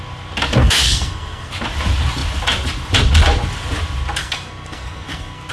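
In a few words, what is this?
wood framing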